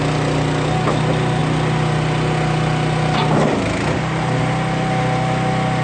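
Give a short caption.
A small engine running.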